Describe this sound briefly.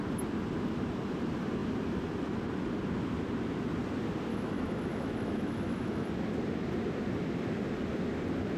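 Steady rushing roar of water pouring over a waterfall, unbroken and even throughout.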